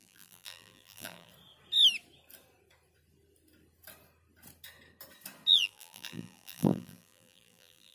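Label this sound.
white-eye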